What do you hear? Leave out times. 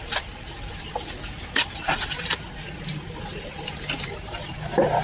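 Scattered light clicks and taps from hands working a lead wire at the centre of a 15-inch speaker cone.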